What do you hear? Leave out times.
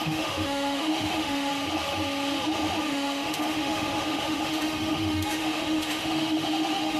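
Prusa MK4 3D printer printing at 90 mm/s.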